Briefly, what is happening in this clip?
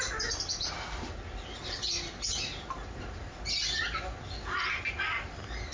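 A Moluccan cockatoo being petted: its feathers rustle under the stroking hand.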